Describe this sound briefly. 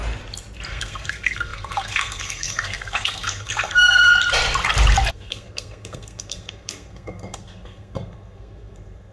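Silicone whisk beating a thin liquid mixture in a glass bowl.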